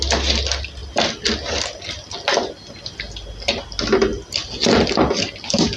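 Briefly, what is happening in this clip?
Wooden spatula stirring a liquid soup in a large metal pot: wet sloshing with irregular scrapes and knocks against the pot.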